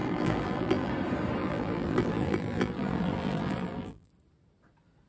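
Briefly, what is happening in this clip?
Hand-held propane torch flame burning steadily against an anvil foot, heating a nail red hot.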